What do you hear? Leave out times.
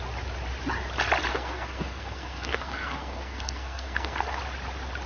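River water sloshing and trickling around a man wading chest-deep.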